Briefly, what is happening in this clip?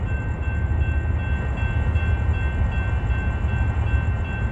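Union Pacific diesel locomotive running slowly toward the listener, its engine a steady low rumble that gets gradually louder.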